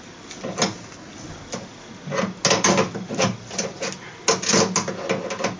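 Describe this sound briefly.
Irregular metallic clinks and clatter of wrenches working the brass flare nuts on an air conditioner outdoor unit's service valves, as the copper refrigerant lines are tightened.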